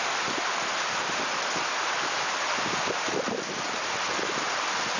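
Storm of heavy rain and strong wind: a steady, loud rush of rain pouring onto flooded pavement, with wind buffeting the microphone and sea surf breaking under it.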